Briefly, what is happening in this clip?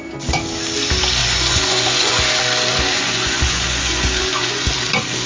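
Crushed tomatoes sizzling as they pour from a can into a hot pot of sautéed diced vegetables.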